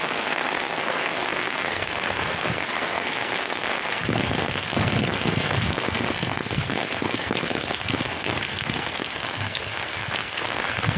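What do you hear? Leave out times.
Steady rain falling on the surface.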